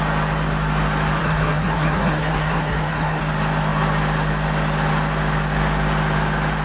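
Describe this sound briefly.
Kempang ferry boat's engine running steadily under way, a loud, even, low drone that does not change in pitch.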